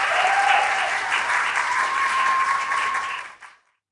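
Audience applauding, steady clapping that cuts off suddenly about three and a half seconds in.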